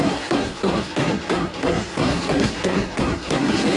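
A bed headboard banging against the wall in a steady rhythm, about three sharp knocks a second, from a couple having sex on the other side of the wall.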